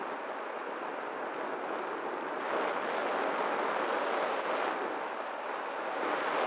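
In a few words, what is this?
RC plane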